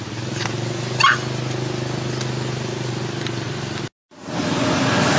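A motor engine running steadily with a low, even hum, and a short high squeak about a second in. Near the end the sound cuts out abruptly for a moment, then engine noise returns, rougher than before.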